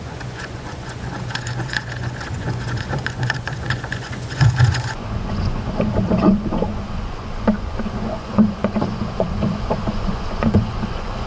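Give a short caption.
A canoe being poled along a river: water moving around the hull.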